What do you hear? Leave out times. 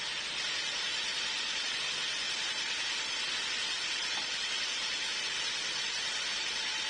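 Band sawmill running, its blade cutting lengthwise through a large block of timber: a steady, even saw noise with no breaks.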